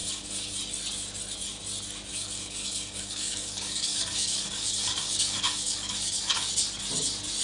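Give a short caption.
Steel kitchen knife blade stroked back and forth over a wet 1000-grit water stone.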